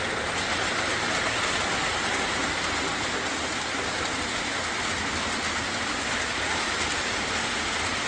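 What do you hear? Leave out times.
Lionel O-27 Alco diesel model train running on its three-rail track: a steady whir of the motor and the rattle of wheels on the rails.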